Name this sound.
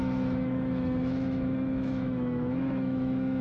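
snowmobile engine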